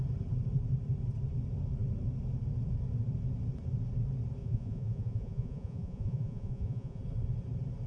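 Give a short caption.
Steady low rumble of a port crane's machinery running.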